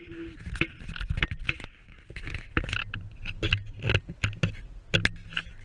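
Handling noise from a GoPro camera being moved and repositioned on its mount: scraping and rubbing with an irregular run of knocks and clicks. A low engine hum sits beneath it.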